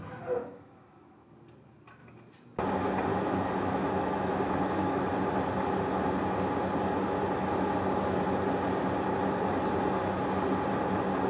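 A woodworking power tool dies away, followed by a pause of about two seconds. Then a power tool motor starts abruptly at full speed and runs steadily at a constant pitch, with one sharp tick near the end.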